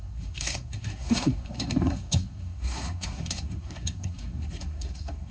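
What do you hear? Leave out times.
Scattered faint clicks and small metallic taps of a nut, lock washer and washer being fitted by hand onto a golf-cart solenoid's terminal stud.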